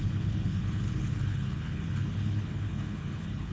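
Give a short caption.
Commercial zero-turn riding mower's engine running steadily at mowing speed, its hum wavering as the mower moves away and turns back.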